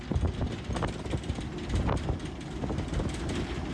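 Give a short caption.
Class 08 diesel shunter and its train on the move: a continuous rumble with wheels clicking over rail joints.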